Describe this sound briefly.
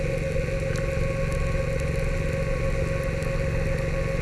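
Underwater scooter (diver propulsion vehicle) running steadily: an even electric motor whine with a low hum that holds at one speed throughout.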